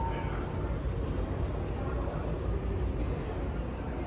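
Busy airport terminal background noise: a steady low rumble with a faint murmur of distant voices. A thin steady tone stops about half a second in.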